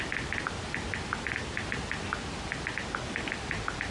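Smartphone touchscreen keyboard clicking as a text message is typed: quick, irregular high ticks, about six a second.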